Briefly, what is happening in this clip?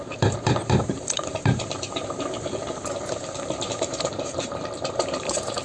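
A ladle stirring and scraping thick sarson da saag (mustard greens) in a metal pot.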